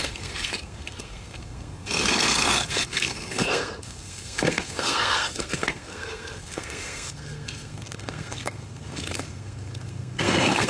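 Flat stones and a wooden stick scraping over rock, coals and ash at a primitive stone oven, with a few sharp clicks of stone knocking on stone about halfway through.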